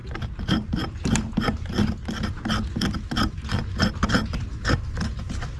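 A farrier's hand tool scraping the sole of a horse's hoof as it is trimmed: quick repeated strokes, about two or three a second, each with a faint metallic ring.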